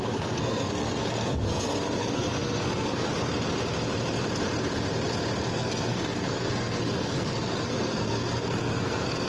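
Automated side-loader garbage truck's engine idling steadily, with one short low thump about one and a half seconds in.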